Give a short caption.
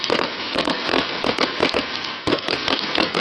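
Fireworks display firing a dense barrage.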